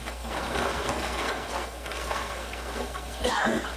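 Kitchen faucet running steadily into a sink, the stream splashing over a skinned squirrel carcass being rinsed in gloved hands, with a few louder splashes near the end.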